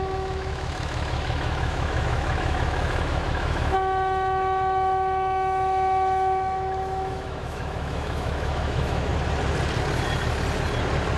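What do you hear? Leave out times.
MaK V65 diesel locomotive approaching under power.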